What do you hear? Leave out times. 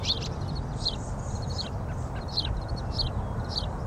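Outdoor ambience of small birds chirping and calling throughout, with a few quick trills, over a steady low background rumble.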